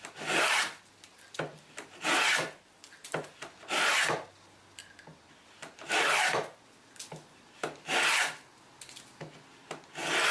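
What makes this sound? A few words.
hand plane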